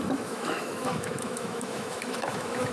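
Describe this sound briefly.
Honey bees buzzing in a steady hum around an opened colony, with a few sharp clicks and knocks.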